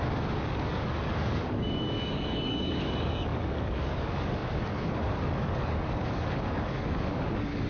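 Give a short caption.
KTM RC200's single-cylinder engine running at a steady cruising speed, with heavy wind rush on the microphone.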